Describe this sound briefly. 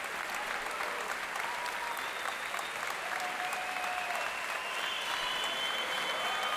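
A large theatre audience applauding steadily and at length, with scattered voices calling out over the clapping.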